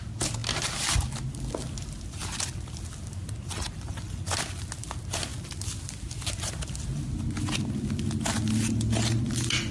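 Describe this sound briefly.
Butter slime being squeezed, stretched and folded by hand: an irregular run of soft sticky crackles and pops.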